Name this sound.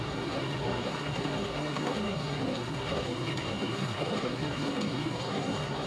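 lathe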